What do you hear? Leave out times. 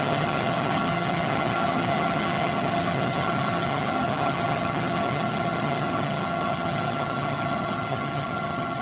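Metal lathe running, its chuck spinning steadily with a constant whine from the motor and gearing.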